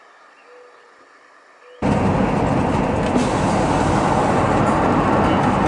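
A faint hiss at first, then an abrupt cut about one and a half seconds in to loud, steady road noise of a car driving: tyre and wind rumble heard from inside the cabin.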